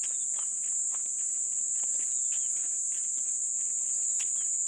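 A steady, high-pitched drone of insects. Irregular footsteps on a dirt path and a few short falling chirps sound over it.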